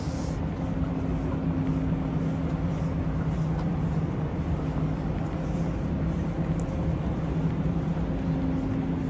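A steady low mechanical hum holding one pitch, over a continuous low rumble of town background noise.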